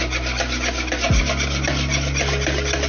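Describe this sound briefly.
Wire whisk beating yogurt and milk in a plastic bowl.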